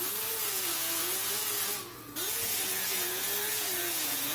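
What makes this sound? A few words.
welder and grinder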